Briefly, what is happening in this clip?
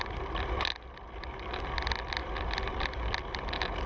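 Bicycle riding on a paved trail, heard through a handlebar-mounted camera: a steady deep rumble of wind on the microphone and tyres on asphalt.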